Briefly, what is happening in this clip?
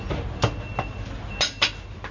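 Heavy steel cleaver chopping roast suckling pig on a thick wooden chopping block: several sharp chops at uneven intervals.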